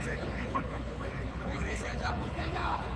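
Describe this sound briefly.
Men's voices talking faintly and in snatches on a football touchline, over a steady low rumble of open-air background noise.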